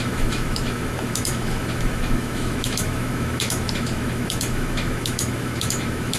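Computer mouse clicking irregularly, a dozen or so sharp clicks, several in quick pairs, over a low steady hum.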